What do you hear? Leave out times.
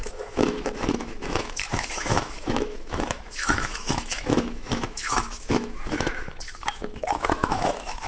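Crushed ice being bitten and chewed close to the microphone: a dense, continuous run of sharp crunches and cracks as the pieces shatter between the teeth.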